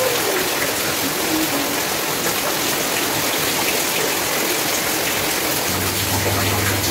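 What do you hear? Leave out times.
Steady rain falling, an even hiss throughout.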